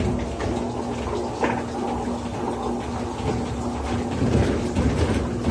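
Electrolux LAI17 17 kg top-load washing machine spinning with a slightly unbalanced load of towels: a steady motor hum over a low rumble, with a few short knocks, the loudest about four and a half seconds in.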